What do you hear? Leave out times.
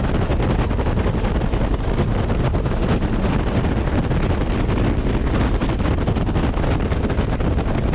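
Bell UH-1 Huey helicopter in flight, heard from on board: the loud, steady noise of its turbine engine and two-bladed main rotor, with wind buffeting the microphone.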